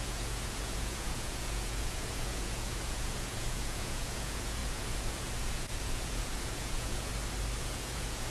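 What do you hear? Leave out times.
Loud, dense static-like noise filling all pitches, with a steady low hum underneath; its loudness swells and dips unevenly.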